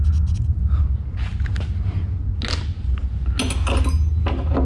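Metal hand tools clinking and scraping on a tool cart as wrenches are picked up, with a few light knocks and one sharp metallic clink that rings briefly a little past halfway. A low steady rumble runs underneath.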